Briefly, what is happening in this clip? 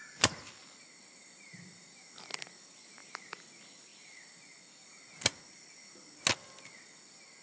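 Tropical rainforest ambience.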